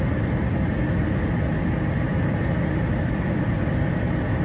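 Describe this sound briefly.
Steady cabin roar inside a Boeing 737 MAX 8 climbing after takeoff: its CFM LEAP-1B turbofan engines and the airflow, heard from a window seat over the wing. The roar holds even throughout, with a few faint steady tones in it.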